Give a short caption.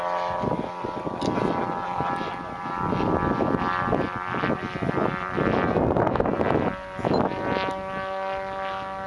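The 200 cc engine of a large-scale model PZL-106 Kruk tow plane running at high throttle while towing a 3.3 m Zagi flying-wing glider aloft.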